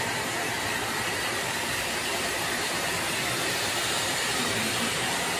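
Steam boiler's burner blower fan running, a steady rushing of drawn air with a faint high whine.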